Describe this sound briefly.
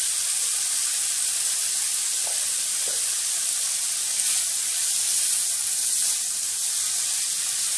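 Sliced sausages, onion and tomato sizzling steadily in oil in a nonstick frying pan, stirred now and then with a spatula.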